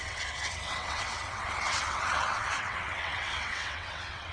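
A glider passing low overhead: a rushing whoosh of air that swells to its loudest about two seconds in, then fades as it climbs away.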